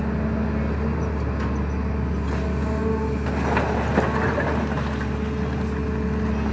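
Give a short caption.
SANY crawler excavator's diesel engine running steadily as the machine works its boom and bucket, with a few clanks and knocks.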